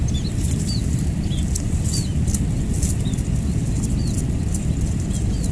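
Short high chirps of a small bird, a dozen or so scattered irregularly, over a steady low outdoor rumble.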